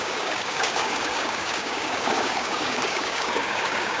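Steady rush of a shallow stream flowing over rocks and through a woven bamboo fish trap.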